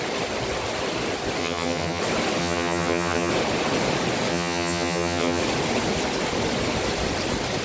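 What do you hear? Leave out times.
Loud, heavy rain pouring down and streaming off the edge of a canopy roof: a steady, dense rushing hiss with scattered drips and spatters.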